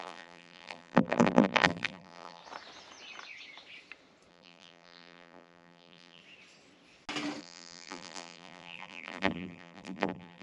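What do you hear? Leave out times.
Hand wrench working bolts on a galvanized steel boat-trailer winch stand: quick runs of ratchet clicks and metal knocks, stopping and starting as the wrench is reset.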